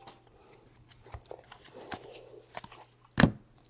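Baseball trading cards being flipped through by hand, with faint slides and rustles of card against card and one sharper click about three and a half seconds in.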